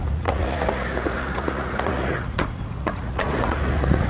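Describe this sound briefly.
Skateboard wheels rolling on concrete, with a dozen or so sharp clacks of the board hitting the ground spread through.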